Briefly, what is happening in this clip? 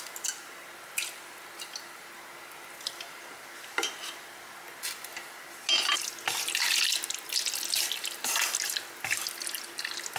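Cooked udon noodles dropped into a creamy mushroom sauce in a frying pan and stirred in. Scattered wet splats and pops come with it.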